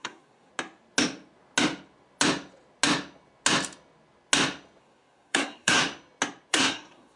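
Small hammer tapping the gas block pin back into an AR-15 gas block. About a dozen sharp metallic taps, roughly two a second, some lighter than others, each with a short ring.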